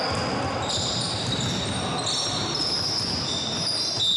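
Basketball game sounds on a wooden sports-hall court: trainers squeaking on the floor many times over, players' running footsteps, and a ball bouncing.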